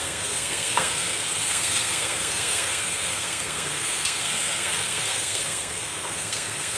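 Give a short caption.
Chicken pieces sizzling in soy sauce in a pot while a wooden spatula stirs them.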